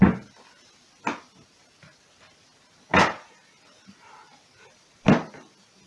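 Books being closed and set down on a table: four dull thumps a second or two apart, the ones about half a second in and near the end the loudest.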